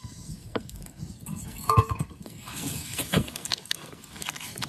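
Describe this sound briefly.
Wood fire crackling and popping under a cooking pot.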